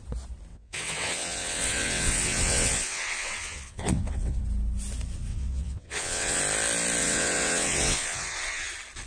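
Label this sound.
rotary hammer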